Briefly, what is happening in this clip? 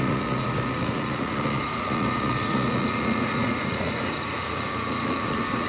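Richpeace large-format CNC sewing machine stitching a quilted panel.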